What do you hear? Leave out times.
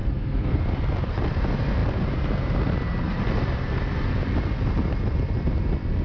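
Heavy wind noise on the microphone of a Yamaha MT-03 ridden at about 100 km/h, with the motorcycle's engine running steadily beneath it at cruising revs.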